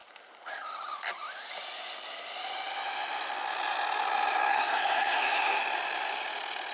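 Arrma Typhon 6S RC buggy running on a 5S pack, its brushless motor and drivetrain whining steadily, growing louder to a peak past the middle and then fading. A single sharp click comes about half a second in.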